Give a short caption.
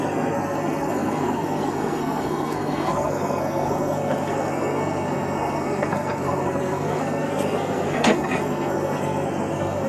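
Diesel engines of a backhoe loader and a tractor running steadily at an even, unchanging pitch.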